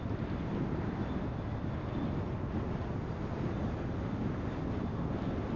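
Steady road and wind noise from a car driving at a constant speed, with wind rumbling on the microphone.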